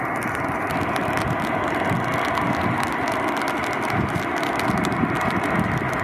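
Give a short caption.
Airbus A321's two jet engines at takeoff power during its takeoff roll: a steady, broad roar with a crackling edge.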